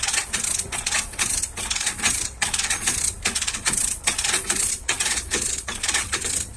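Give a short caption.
Manual lever chain hoist ratcheting.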